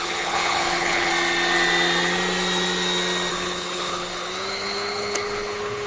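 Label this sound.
RC airplane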